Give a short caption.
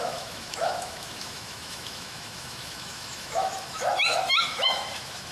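Month-old Šarplaninac puppies whining and yipping in short, repeated cries, some low and some high-pitched.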